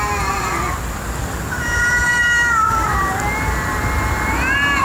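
Two cats in a standoff, yowling at each other in long, drawn-out calls: one call trails off about a second in, another starts shortly after and slides down in pitch, and a third rises near the end.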